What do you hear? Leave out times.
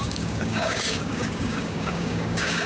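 Ice and water dumped from a bucket over a person's head.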